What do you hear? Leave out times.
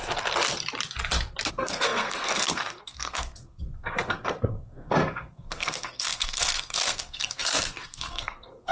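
Foil-wrapped Panini Prizm trading-card packs crinkling and the cardboard hobby box being handled, with many irregular taps and clicks as the packs are pulled out and stacked; a pack is opened and its cards slid out.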